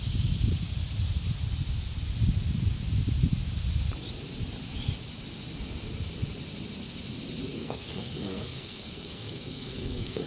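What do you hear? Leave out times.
Outdoor field ambience.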